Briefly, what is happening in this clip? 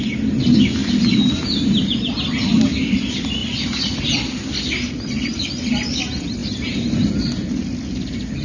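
Many birds chirping and calling in quick overlapping notes, over a low steady background rumble.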